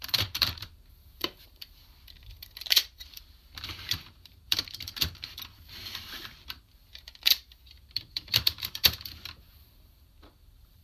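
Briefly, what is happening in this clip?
Hard plastic parts of a DX Kerberios combining robot toy being handled and snapped together: irregular sharp clicks and clacks.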